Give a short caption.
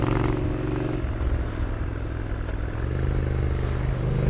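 Honda NC750X parallel-twin engine and exhaust under way. The pitch climbs repeatedly under acceleration and drops back at each shift or roll-off, with wind rush swelling in the louder stretches.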